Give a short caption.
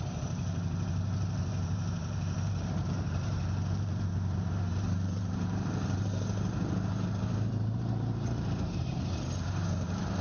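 Scania 164L's 16-litre V8 diesel with an open exhaust pipe, heard from inside the cab while driving at low speed: a deep, steady engine note that dips briefly a couple of times. A thin high whistle rises and falls above it.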